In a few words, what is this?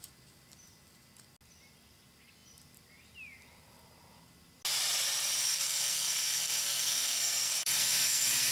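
angle grinder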